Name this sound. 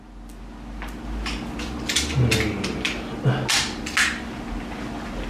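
airsoft pistol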